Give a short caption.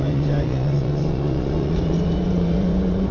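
Turbocharged 2JZ-GTE inline-six of a 1996 Lexus SC300, heard from inside the cabin as a steady low engine drone.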